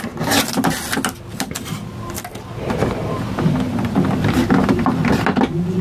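Plastic wrapping crinkling, with irregular clicks and taps, as hands handle the plastic ink tank unit on the side of an Epson EcoTank printer.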